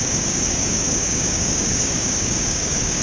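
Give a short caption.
Steady rushing wind noise on the microphone, with a constant high-pitched hiss above it and no distinct events.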